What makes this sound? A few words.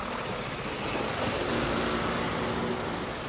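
level crossing bell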